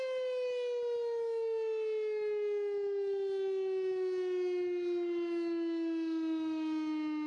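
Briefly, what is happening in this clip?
Federal Signal STH-10 electromechanical warning siren sounding its noon test: it winds up quickly to a high, steady wail.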